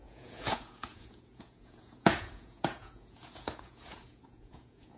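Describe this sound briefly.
A cardboard toy box being opened and handled with rubber-gloved hands: soft scrapes and rustles of card with a few sharp taps and knocks.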